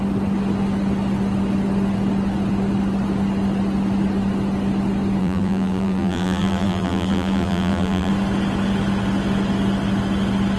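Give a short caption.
Large 4000-series diesel generator engine running at its 1500 rpm governed speed while load is applied.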